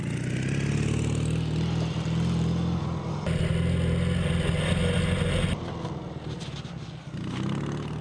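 Ural sidecar motorcycle's air-cooled flat-twin engine running. For about two seconds from three and a half seconds in it is heard close up with wind rush, then further off, its pitch rising briefly about seven and a half seconds in as it speeds up.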